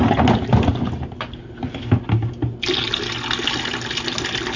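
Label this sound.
water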